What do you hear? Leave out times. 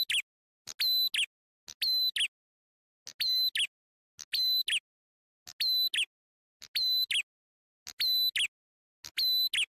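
Looped lure-call recording (suara pikat) of a small songbird, the prenjak atas / ciblek klawu.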